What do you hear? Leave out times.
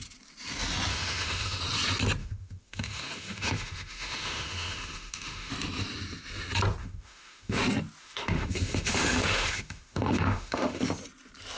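Wooden boards and a wooden plane being handled on a wooden workbench: irregular knocks of wood set down on wood, with short stretches of scraping as pieces slide across the bench top.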